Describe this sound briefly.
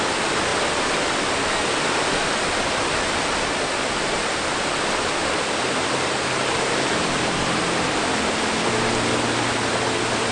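Steady rush of a cascading waterfall, water pouring and splashing over rocks into a stream.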